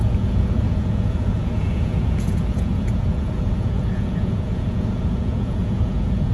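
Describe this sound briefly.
Stopped car idling, a steady low rumble heard inside the cabin.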